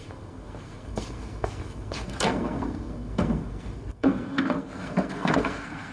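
Metal baking tray handled and slid into a countertop oven: a series of light knocks and scrapes about a second apart, with the tray clattering on the oven rack near the end.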